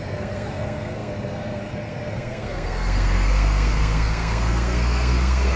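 Steady airport terminal ambience with a faint constant hum. About two and a half seconds in it gives way to louder curbside background with a deep steady rumble and faint voices.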